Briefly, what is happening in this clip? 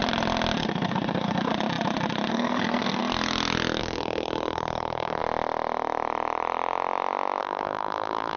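Mini bike engines revving hard through a street drag-race pass, the pitch climbing steadily as they accelerate.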